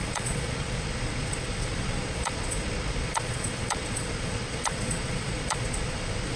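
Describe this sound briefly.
About seven sharp, single clicks of a computer mouse and keyboard keys at irregular intervals, over a faint steady hum.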